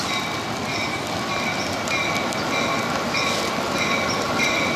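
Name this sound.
bell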